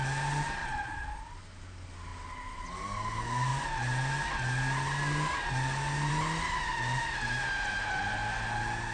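Rear tyres squealing through a drift: a loud, wavering high squeal that breaks off briefly about one and a half seconds in and then returns. Under it, the BMW E30's swapped M42 four-cylinder engine runs on the throttle.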